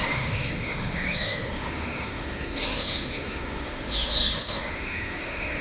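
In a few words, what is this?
bird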